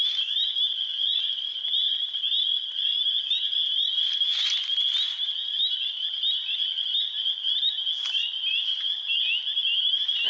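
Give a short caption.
Frog chorus from a flooded marsh: many high-pitched calls overlapping into one steady, shrill din.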